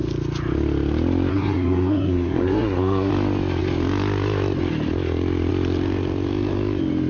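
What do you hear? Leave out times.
Small four-stroke Kawasaki KLX pit bike engine running under constantly changing throttle on a rough dirt trail, its pitch rising and falling as it revs and eases off, with scattered clatters and knocks from the bike over the rough ground.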